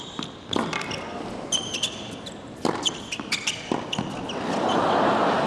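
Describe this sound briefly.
Tennis rally on a hard court, opening with a serve.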